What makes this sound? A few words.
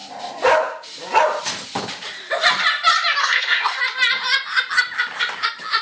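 dog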